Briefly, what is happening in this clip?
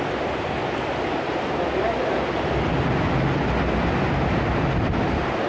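The Swat river rushing steadily, an even, unbroken hiss of fast-flowing water.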